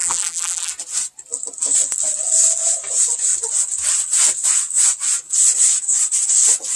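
Cloth in a gloved hand wiping across the face of a planed wooden board in quick, repeated back-and-forth strokes, a dry hissing rub.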